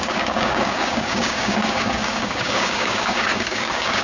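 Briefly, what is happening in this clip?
Paper rustling and crackling as loose sheets are handled and pushed through the slots of a metal paper-bank recycling container.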